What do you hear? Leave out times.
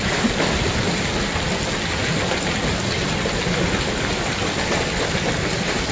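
A hailstorm: heavy rain mixed with hail falling steadily onto a wet street, a dense unbroken hiss with no let-up.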